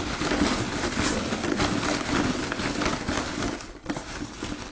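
A deck of cards being shuffled by hand: a dense run of rustling and quick clicks that stops about four seconds in.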